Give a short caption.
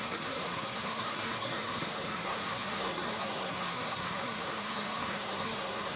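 Natural gas and air brazing torch burning on a brazing hearth with its air fan running: a loud, steady rushing hiss.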